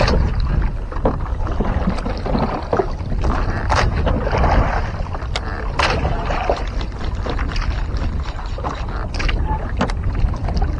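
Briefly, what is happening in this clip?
Sea water lapping and splashing against the hull of a small wooden outrigger boat, over a steady low rumble, with scattered small knocks throughout.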